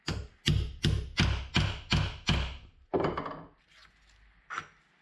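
Ball-peen hammer tapping a nut insert home into a motorcycle brake caliper held in a bench vise: seven quick strikes, about three a second, followed by a duller knock and a small click.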